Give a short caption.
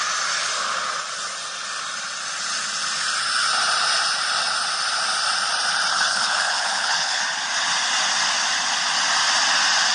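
Small kerosene-fuelled RC model jet turbine running in its housing, a loud steady rushing hiss with a faint high-pitched whine.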